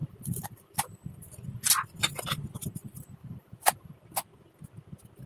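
Scattered light clicks and taps from handling a hot glue gun and fitting a thin wooden strip into a plywood box. There is a cluster of clicks about two seconds in and two sharp ones near four seconds, over a low background rumble.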